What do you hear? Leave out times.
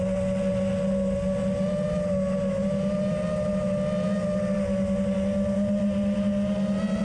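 Steady whine of an FPV racing quadcopter's four Xing 2306 2450kv brushless motors and HQ S4 props, heard from on board while it holds a cruise.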